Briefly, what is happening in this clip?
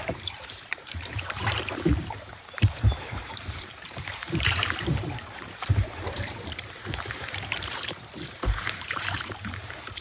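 Kayak being paddled with a wooden Greenland paddle.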